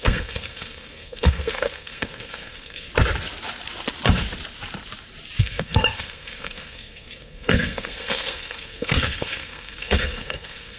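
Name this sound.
pickaxe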